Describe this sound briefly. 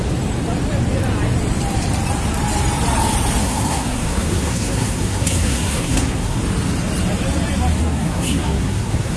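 Steady outdoor rushing noise with a low rumble, with faint voices now and then.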